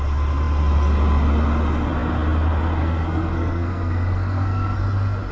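Vehicle engine idling: a steady low rumble that changes slightly near the end before cutting off.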